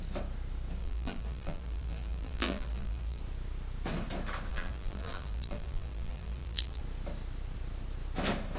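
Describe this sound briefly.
Empty plastic bottles on a wooden treat-dispenser frame knocking and rattling as a dog noses them round, with treats rattling inside.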